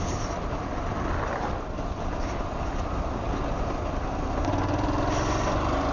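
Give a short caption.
Yamaha R15 motorcycle's single-cylinder engine running under way, with wind rushing over the microphone.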